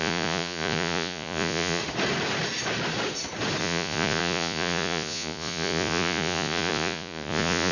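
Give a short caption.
Loaded trash gondolas of a CSX freight train rolling past at speed.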